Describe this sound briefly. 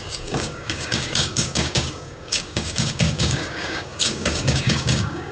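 Hands patting and pressing a ball of whole wheat bread dough into a loaf shape on a countertop.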